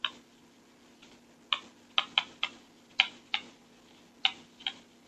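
Stylus tip tapping and clicking on a tablet screen during handwriting: about a dozen short, sharp clicks at irregular intervals over faint room tone.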